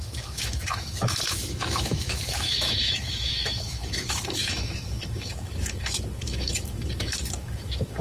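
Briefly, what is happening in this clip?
Close-up chewing and crunching on a breaded fried-chicken sandwich, with scattered crisp bites and mouth clicks over a steady low hum.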